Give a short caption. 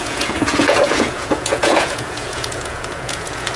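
A few drops of olive oil sizzling in a hot nonstick frying pan, over a low steady hum.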